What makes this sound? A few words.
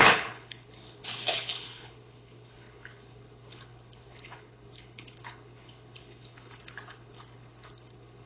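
tomato crushing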